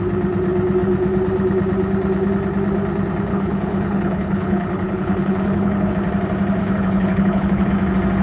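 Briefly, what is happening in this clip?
AEG Öko Lavamat 6955 Sensorlogic front-loading washing machine spinning up after draining.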